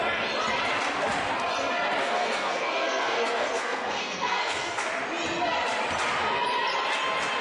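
A basketball bouncing on a hardwood court during live play, against a steady background of voices from the spectators and players.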